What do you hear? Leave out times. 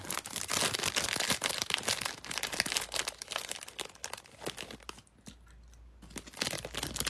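A packet of stud earrings being opened and handled.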